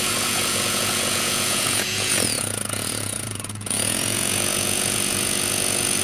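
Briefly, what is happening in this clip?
Electric rotary hammer set to hammer-only, pounding an 8-foot ground rod into the ground.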